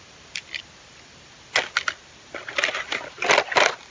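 Small plastic toy airplane put into a plastic basin, clicking and clattering against the plastic toy trucks already in it: a sharp click a little under two seconds in, then a run of rattling clicks.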